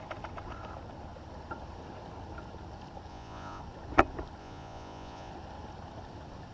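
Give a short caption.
Water washing steadily along the hull of a Bénéteau First 30 sailboat as it moves through light chop, broken by several sharp knocks.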